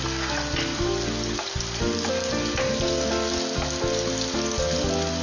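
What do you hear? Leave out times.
Garlic, ginger and chopped onion sizzling in hot oil in a non-stick pot, stirred with a wooden spoon that scrapes and taps now and then.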